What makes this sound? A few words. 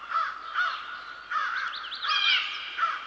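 birds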